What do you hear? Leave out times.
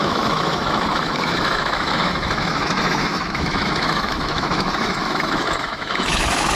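Horse-drawn sickle-bar mower clattering steadily as its cutter bar runs through pasture grass, with low rumbles of wind on the microphone.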